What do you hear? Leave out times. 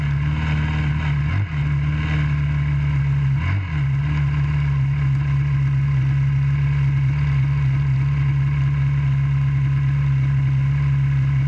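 Junior dragster's engine, recorded on board.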